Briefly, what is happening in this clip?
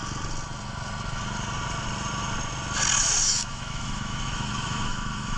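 Small gasoline engine of a line-striping machine running steadily at idle. A few short papery rustles come over it as masking paper is handled and pressed down.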